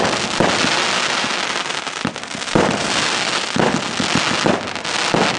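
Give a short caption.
Skallagrímur consumer fireworks cake firing its shells.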